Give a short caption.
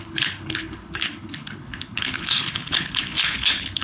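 Stickerless 3x3 speed cube being turned fast in both hands.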